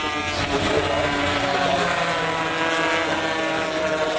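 Several classic racing motorcycles running hard through a corner, their engine notes overlapping and their pitch falling and rising as the riders brake and accelerate.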